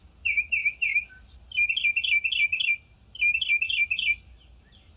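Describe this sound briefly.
Small songbirds chirping in quick, rapid trains of short chirps.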